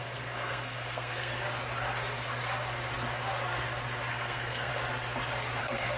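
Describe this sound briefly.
Chicken, okra and saluyot (jute leaves) sizzling in a nonstick wok as they are stirred with a wooden spatula.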